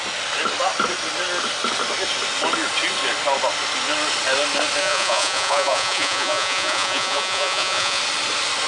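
A steady hiss runs under indistinct voices talking, the voices mostly in the middle of the stretch.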